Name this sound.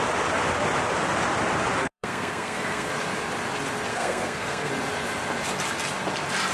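wind noise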